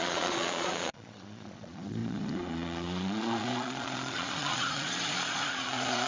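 Loud, dense noise of a Mitsubishi box truck passing close, which cuts off abruptly about a second in. Then a Daihatsu Sigra's engine revs up and holds at high revs, sagging slightly near the end, as the car strains up a loose dirt ramp with its wheels spinning and throwing dust.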